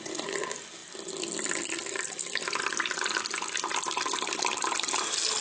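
Tap water running in a thin stream onto a disposable nappy lying in a sink, splashing on the soaking padding. It gets louder about a second in.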